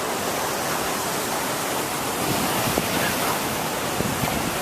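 Steady rush of ocean surf breaking and washing over a rocky shoreline.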